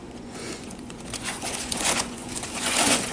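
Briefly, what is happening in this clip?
Green plastic air-pillow packing and brown kraft packing paper crinkling and rustling in irregular bursts as kittens clamber about in a cardboard box.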